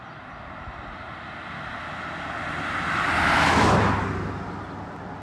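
A vehicle passing at speed on a two-lane road: tyre and engine noise builds over about two seconds, is loudest a little past three seconds in, then fades away.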